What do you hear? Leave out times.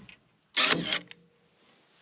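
Makita DST221Z 18 V cordless stapler firing 22 mm staples through mahogany into solid oak.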